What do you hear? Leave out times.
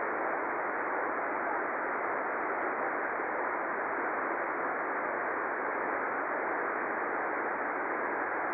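A shortwave receiver on the 40 m amateur band gives a steady hiss of band noise in single-sideband audio, with no station readable. The station called back has faded out into the noise.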